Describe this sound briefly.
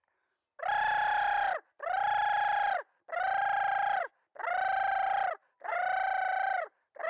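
A man mimicking the calls of a pair of sarus cranes in flight with his voice.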